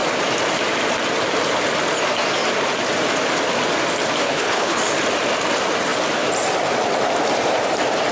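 Steady rush of flowing water, a shallow stream running over rock, with a few faint high ticks.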